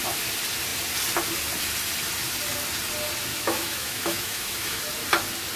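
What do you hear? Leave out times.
Marinated beef pieces sizzling steadily in a non-stick frying pan, while a wooden spatula stirs them, with several sharp clacks against the pan scattered through.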